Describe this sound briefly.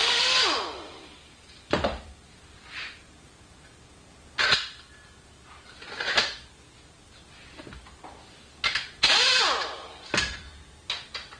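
Air-powered tool with a 13 mm socket spinning out the bolts that hold a Fiero seat's tracks. It runs in several short bursts, each ending in a falling whine as the air motor spins down, with a few knocks of metal parts between the bursts.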